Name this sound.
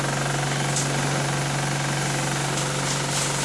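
bus engine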